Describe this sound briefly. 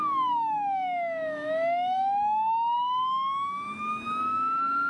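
Fire truck siren wailing.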